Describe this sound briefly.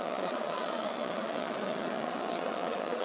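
Large football stadium crowd singing and chanting together, a steady, dense mass of voices.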